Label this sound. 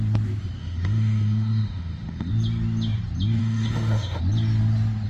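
bird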